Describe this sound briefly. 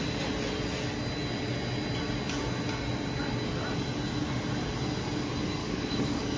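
Steady workshop machinery noise: an even rush with a low hum under it.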